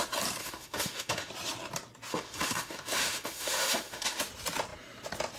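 A Mosaic basketball card blaster box being handled and unpacked: plastic shrink wrap crinkling and cardboard card packs scraping and tapping as they come out of the box, in an irregular run of small clicks and rustles.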